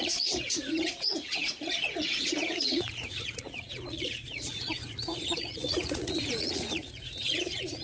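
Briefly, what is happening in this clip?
Young chicks peeping continuously in high-pitched chirps.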